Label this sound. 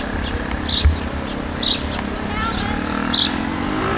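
motorbike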